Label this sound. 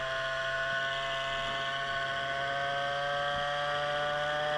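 scooter engine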